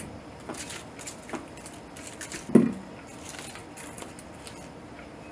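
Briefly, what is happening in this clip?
Apples being picked out of a wicker basket among their leaves: light rustling and soft knocks.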